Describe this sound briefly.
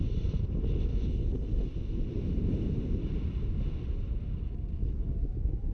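Wind buffeting the microphone of a camera on a paraglider in flight.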